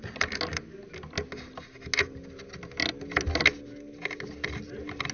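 Irregular clicks and knocks, about a dozen scattered unevenly, over a faint steady hum.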